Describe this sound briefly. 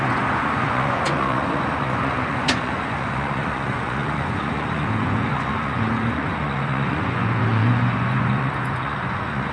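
Diesel engine of a Mack semi truck idling.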